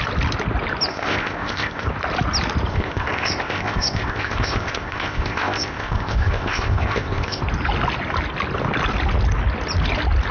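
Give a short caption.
Water lapping and dripping around a kayak, with scattered small knocks and splashes.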